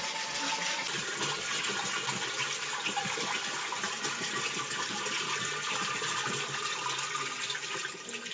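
Water poured from a plastic jerrycan through a cloth sieve into a clay water pot: a steady splashing pour that tapers off near the end.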